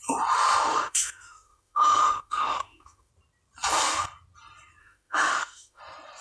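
Heavy, forceful breathing of a man doing push-ups: a sharp, noisy breath about every second, louder and softer by turns, from the strain of a long set.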